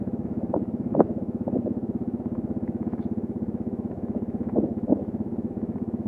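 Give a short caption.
Kawasaki KLR 650's single-cylinder engine running at a steady cruise, its firing pulses coming fast and even. A few brief knocks and rattles from the bike jolting on the dirt track cut through.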